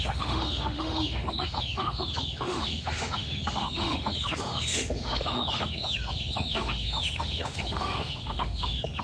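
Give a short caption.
Flock of chickens, a hen with half-grown chicks, feeding: a continual stream of quick high peeps mixed with soft clucks. A steady low rumble lies underneath.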